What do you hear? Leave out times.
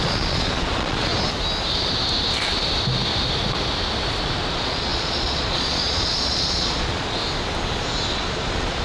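Insects shrilling in a high, pulsing chorus that swells and breaks off in short phrases, over a steady outdoor hiss.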